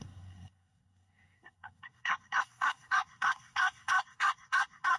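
Wild turkey yelping: a long run of short, evenly spaced yelps, about three a second, starting faint and growing loud about two seconds in.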